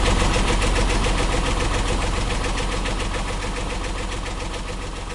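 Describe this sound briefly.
Sailboat's inboard diesel engine running steadily under way.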